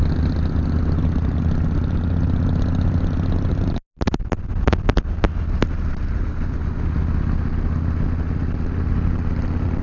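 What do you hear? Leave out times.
Cruiser motorcycle engine running steadily at road speed, heard from on the bike with road noise.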